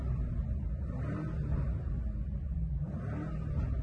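BMW M5 F90's twin-turbo V8 running on its stock exhaust in M2 mode as the car drives off, the engine note rising and falling twice with the throttle.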